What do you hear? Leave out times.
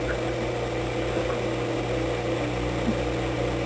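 Dishwasher running with a steady hum.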